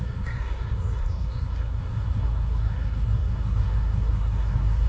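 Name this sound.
tractor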